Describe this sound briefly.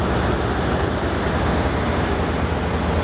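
Heavy-haul tractor unit and its long multi-axle trailer rolling past close by: a steady low engine and tyre rumble.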